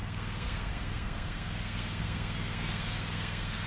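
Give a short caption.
Oxy-fuel cutting torch hissing as it cuts steel plate, over an engine running steadily.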